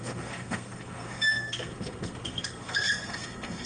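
Dry-erase marker squeaking on a whiteboard while a word is written: a string of short, high squeaks starting about one and a half seconds in.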